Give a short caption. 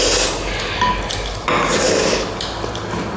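Chopsticks and spoons clinking and scraping against bowls during fast eating of instant noodles.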